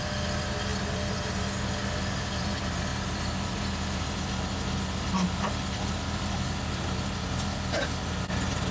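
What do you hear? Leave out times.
Engine of the pallet-fork loader running steadily as the birch log is lifted onto the sawmill bed.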